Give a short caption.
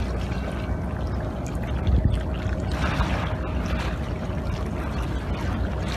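Harbour-side ambience: wind buffeting the microphone over water lapping against a concrete quay.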